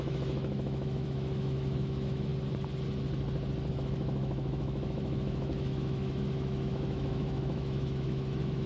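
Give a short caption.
Helicopter in flight, heard from on board: a steady engine and rotor drone with a low hum and a higher hum over it.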